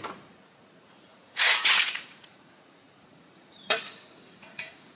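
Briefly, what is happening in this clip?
Loose rock being shoveled off a pickup's tailgate.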